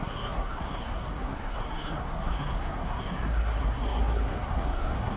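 Night insects in grass: a cricket giving short chirps about every half second over a steady high insect drone, with a low steady hum underneath.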